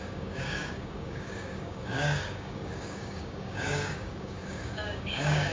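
A man breathing hard to catch his breath between leg exercises: four heavy breaths, about one every second and a half, the second and fourth the loudest.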